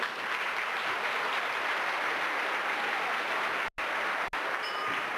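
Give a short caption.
Audience applauding steadily.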